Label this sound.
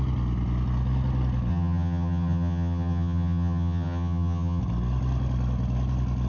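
car engine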